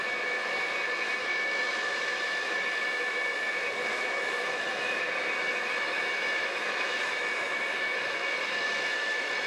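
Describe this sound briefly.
McDonnell Douglas F-4EJ Phantom II's twin J79 turbojets idling while parked: a steady high whine over an even rush of jet noise.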